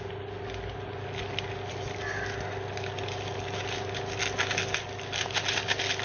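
Foil seasoning sachet crinkling as it is torn open and shaken over a pan of simmering noodles. The crackling grows thick from about halfway, over a steady electrical hum from the induction cooktop.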